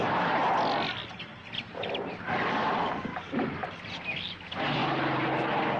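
African elephant cows trumpeting and screaming in a threat display, about three long, loud blasts. It is the alarm call of a family closing into a defensive circle around its calves.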